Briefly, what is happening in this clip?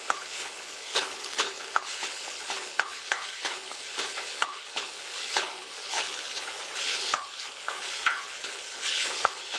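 Minced meat sizzling in a frying pan as it is stir-fried. A spatula scrapes and knocks against the pan in quick irregular clicks, some with a short metallic ring.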